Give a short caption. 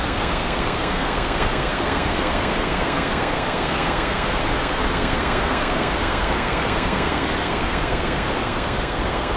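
Steady rush of a fast, rocky mountain stream and waterfall, a constant even roar of water.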